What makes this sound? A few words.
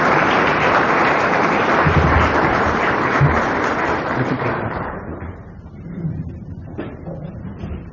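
applause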